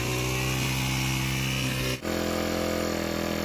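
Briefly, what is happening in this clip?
Petrol brush cutter engine running steadily while its head cuts through tall grass and weeds.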